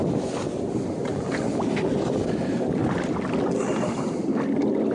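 Steady drone of a fishing boat's engine and hull at sea, with wind buffeting the microphone.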